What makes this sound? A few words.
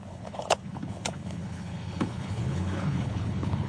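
vehicle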